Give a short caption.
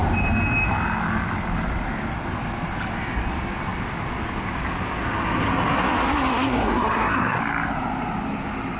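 Road traffic on a wide city street.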